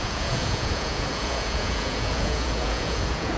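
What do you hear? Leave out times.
Outdoor street ambience.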